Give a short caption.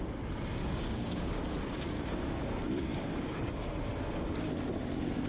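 Beta 300RR two-stroke dirt bike engine, ridden along singletrack, its pitch rising and falling with the throttle.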